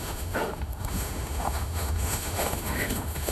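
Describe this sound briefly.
Two puppies play-fighting in grass.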